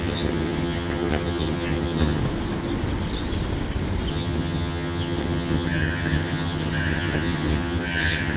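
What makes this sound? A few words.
street ambience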